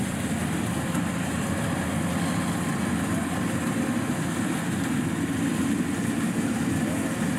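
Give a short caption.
Kubota DC115plus combine harvester running under load as it cuts and threshes lodged rice: a steady, unbroken engine and threshing drone.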